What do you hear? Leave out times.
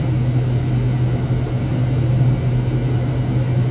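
Steady low electrical hum from running equipment.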